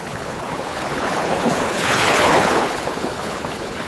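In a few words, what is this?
ocean waves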